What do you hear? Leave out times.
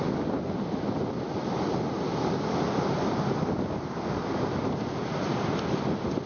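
Storm surf breaking and washing up a sandy beach, with strong wind blowing across the microphone. It is a continuous heavy roar of water and wind that swells and eases slightly from wave to wave.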